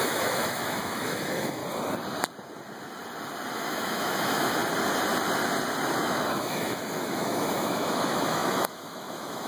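Hurricane wind and rain rushing steadily over the microphone, broken off abruptly twice where the recording cuts.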